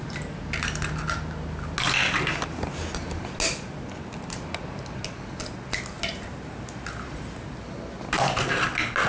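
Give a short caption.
Eggs cracked open with a metal spoon over a plastic measuring jug: sharp taps of the spoon on the shells and the short crunch of shell breaking, several times, with soft handling sounds in between.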